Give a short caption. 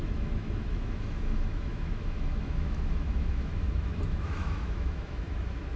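A low, steady rumble that slowly fades away.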